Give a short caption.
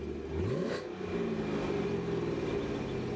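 2016 Chevrolet Camaro SS's 6.2 L LT1 V8 revved while standing still through a Baq cat-back exhaust with its valves closed.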